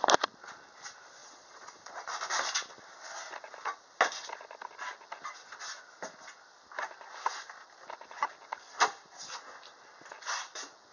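Camera handling noise: irregular rubbing and scratching with scattered light clicks and a few sharper knocks.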